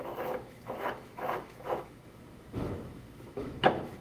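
Steel cage of a control-valve trim being screwed back down onto the stuffing box, heard as several short metallic rubs and scrapes. A sharp clink near the end, the loudest sound, as an adjustable wrench is set on the cage to retighten it.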